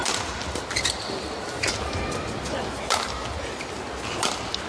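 Badminton rackets striking a shuttlecock in a rally: about five sharp cracks a second or so apart, three of them much louder, over a steady arena crowd murmur.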